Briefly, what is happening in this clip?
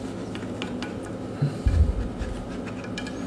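A nylon spatula working at egg in a nonstick frying pan, lifting its edges: faint scrapes and a few light clicks against the pan.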